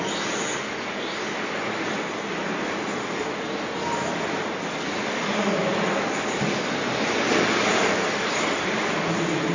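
Radio-controlled race trucks running laps, their motors giving a high whine that rises and falls as they speed up and slow down through the corners.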